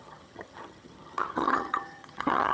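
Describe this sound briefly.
A person's close-up breathing, sniffing and mouth noises, coming in irregular bursts.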